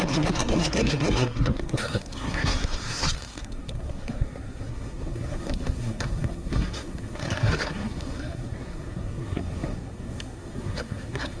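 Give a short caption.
A spinning reel cranked under the heavy load of a large catfish, grinding and crackling with rapid clicks.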